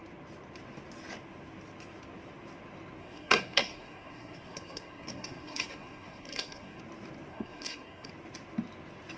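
Hands handling origami paper and a glue stick on a sheet of paper: faint rustles and scattered light taps and clicks. The loudest are two sharp clicks close together about three and a half seconds in.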